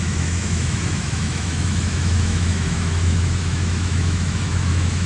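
Diesel-hauled express train approaching from a distance: a steady low rumble under an even rushing noise, growing slowly louder.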